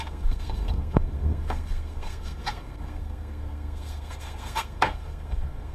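Chef's knife chopping cooked lobster meat on a plastic cutting board: irregular knocks of the blade against the board, a few sharper ones a little after halfway. A steady low hum runs underneath.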